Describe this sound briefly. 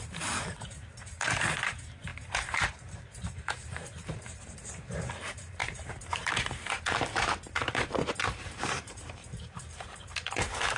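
A dog working a plastic treat-puzzle toy with its nose: irregular clacks and knocks of the plastic lids being pushed and shifted, with sniffing and snuffling between them.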